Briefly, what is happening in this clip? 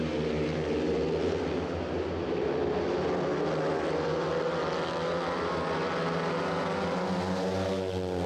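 A pack of speedway motorcycles, 500 cc single-cylinder methanol engines, racing flat out round the track, loud and steady.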